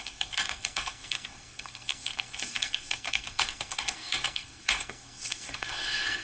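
Typing on a computer keyboard: a quick, irregular run of keystroke clicks that stops about four and a half seconds in, followed by a faint hiss near the end.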